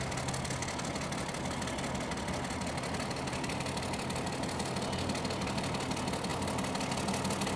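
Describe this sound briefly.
Meter-gauge diesel locomotive running steadily under load as it hauls a passenger train, its engine drone growing louder as it draws nearer.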